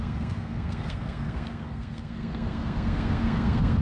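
Low rumble of wind on the microphone, with a faint steady hum that fades out about three seconds in.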